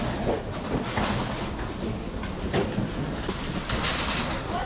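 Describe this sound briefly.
Wire shopping cart rolling over a concrete floor, its wheels and metal basket rattling steadily.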